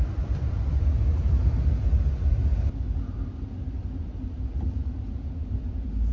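Steady low rumble of engine and tyre noise inside the cab of a Ram ProMaster camper van driving on a wet, slushy highway. The higher hiss above the rumble drops away suddenly about two and a half seconds in.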